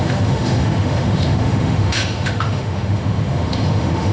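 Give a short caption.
Tempe frying in hot oil in a wok.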